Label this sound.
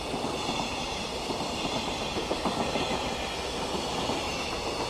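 freight train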